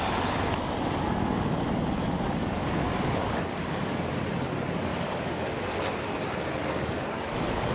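Steady, loud rotor and turbine-engine noise of Navy MH-60S Seahawk helicopters flying over.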